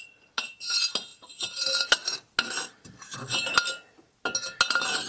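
A ratchet with a steel cheater pipe over its handle clinking and clanking against the caliper bracket as it is fitted onto a tight 18 mm caliper bracket bolt to break it loose. A run of sharp metallic knocks, several of them ringing briefly.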